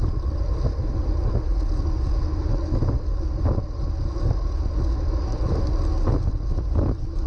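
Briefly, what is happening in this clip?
Wind buffeting the microphone of a bike-mounted camera riding at speed, over a steady rush of tyre and road noise.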